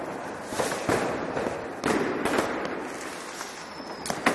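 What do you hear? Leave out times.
Firecrackers and fireworks going off.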